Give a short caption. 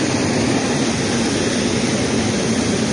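Steady rush of fast, high-flowing river water pouring past rocks and whitewater, a continuous even noise.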